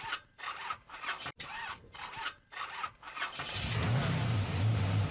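Car engine starting: the starter cranks in short, uneven pulses for about four seconds, then the engine catches with a brief rise in revs and settles into a steady idle.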